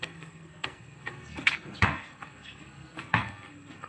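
A basketball striking hard surfaces: about five sharp thuds, irregularly spaced, as the ball hits the backboard or rim and bounces on a concrete court, the loudest about one and a half seconds in.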